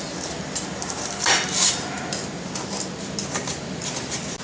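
Small kitchen knife cutting crumbly kalakand inside a stainless-steel tiffin box, the blade lightly scraping and clicking against the steel, with one sharp metallic clink about one and a half seconds in.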